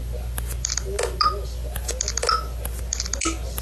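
Irregular light clicks and taps from a finger working a smartphone touchscreen, some with a short pitched ring.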